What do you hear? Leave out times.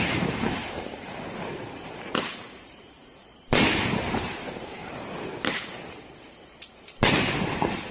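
Consumer fireworks cake (Power Series White Out, a 10-shot all-white strobe cake) firing shot after shot.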